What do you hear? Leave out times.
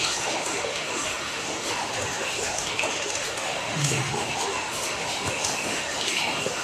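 Steady rain falling on trees and leaves: an even hiss with many small ticks of drops.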